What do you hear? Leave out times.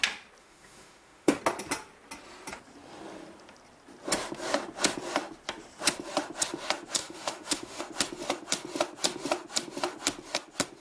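Metal hand bench plane shaving a board in two long strokes.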